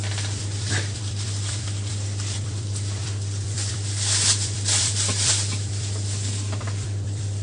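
Steady low hum, with a few faint clicks and soft rustling over it.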